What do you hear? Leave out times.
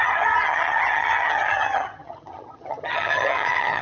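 Game roosters crowing over and over in four long spells with short pauses between, the crows overlapping one another.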